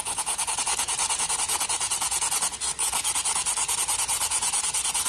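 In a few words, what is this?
hand sanding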